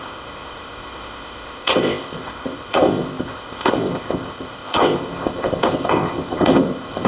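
Pool balls being shot in quick succession, starting about one and a half seconds in: sharp clacks of cue and ball strikes and balls dropping into the pockets, roughly one a second. The clacks come closer together near the end.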